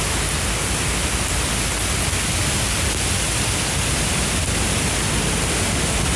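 Thunderstorm downpour: heavy rain falling steadily, an even hiss with no letup.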